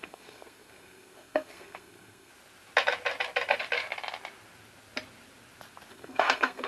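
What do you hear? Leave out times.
A cat pawing into a wooden puzzle box, knocking at the wood and the balls inside: scattered light knocks.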